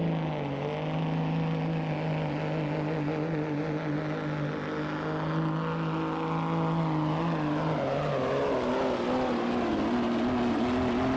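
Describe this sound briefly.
Freightliner semi truck's diesel engine running at full throttle under load as it drags a pulling sled.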